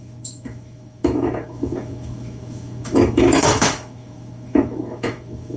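Metallic clinks and rattles of a braided stainless-steel water supply hose being handled and threaded onto a dishwasher's water inlet fitting. A louder burst of rattling comes about three seconds in, followed by a few light clicks.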